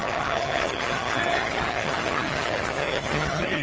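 Studio audience applauding steadily, with voices over the clapping and a man speaking near the end.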